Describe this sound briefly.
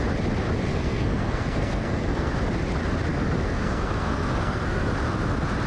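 Steady road and wind noise of a vehicle travelling at highway speed.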